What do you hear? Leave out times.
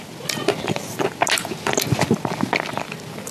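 Crunching and chewing of cream-coated Turkistan tile, an edible clay, close to the mouth.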